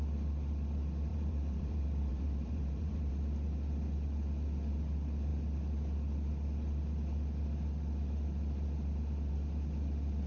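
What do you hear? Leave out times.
Steady engine and road rumble inside a NABI 45C-LFW city bus, with a strong low hum that holds level throughout.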